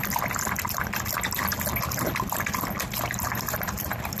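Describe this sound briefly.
A dog lapping water from a stainless steel bowl: a rapid, steady run of wet splashy laps.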